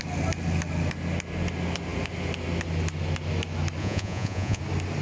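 A run of sharp, evenly spaced knocks, about three a second, over a steady low mechanical hum.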